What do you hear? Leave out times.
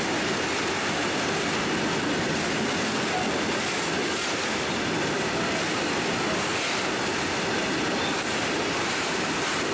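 Freight train's hopper wagons rolling past at speed close by, a steady, unbroken rumble and rattle of wheels on rail.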